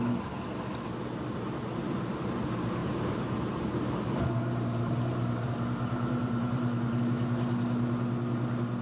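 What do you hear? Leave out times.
Panasonic NA-F180P7T top-load washing machine running its cycle with a king-size comforter inside.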